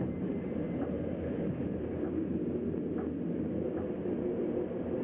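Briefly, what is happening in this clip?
Interior running noise of a passenger train under way: a steady low rumble.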